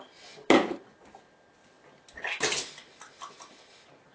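A person spluttering over a bathroom sink after downing a shot of vegetable oil: a sharp thump about a second in, a short noisy splutter a little later, a few light clatters, and a faint hiss like running water near the end.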